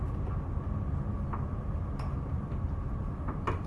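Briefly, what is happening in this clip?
Steady low room hum with a faint steady whine, and a few scattered light clicks and knocks of handling.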